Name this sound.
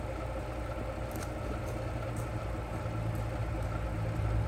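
car engine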